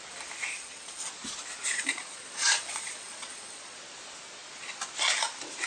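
Stiff trading cards handled one at a time, giving short dry papery swishes and clicks as each card slides off the stack. Two of the swishes, about a third of the way in and near the end, are louder than the rest.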